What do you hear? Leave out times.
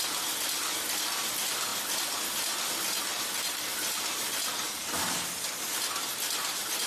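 Automatic welded wire mesh panel machine running, its welding and wire-feeding mechanisms clanking in a fast, repeated clatter.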